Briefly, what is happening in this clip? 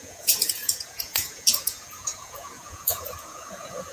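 Beaded necklaces, with glass and stone beads and metal spacers, clicking against each other as they are handled: about seven separate sharp clicks.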